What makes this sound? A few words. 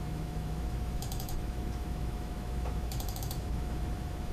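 computer mouse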